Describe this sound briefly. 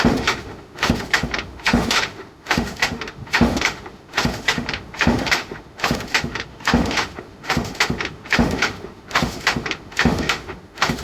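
Fly-shuttle handloom weaving.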